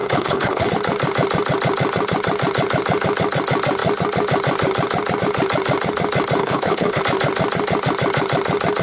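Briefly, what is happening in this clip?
Old Yanmar single-cylinder stationary diesel engine firing up.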